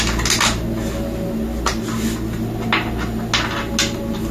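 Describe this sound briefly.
Light, irregular clicks and taps of hard plastic office-chair parts being handled and fitted by hand, over a steady low hum.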